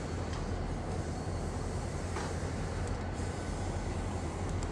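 Ontario Northland Northlander passenger train rolling slowly out as its last coach passes: a steady rumble of wheels on the rails, with a single click about halfway through and a couple of short high squeals near the end.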